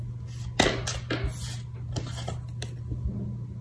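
Tarot cards being shuffled and handled: soft, scattered flicks and taps of card stock, over a faint steady low hum.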